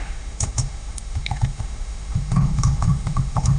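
Computer keyboard being typed on, an irregular run of light key clicks as a word is typed out.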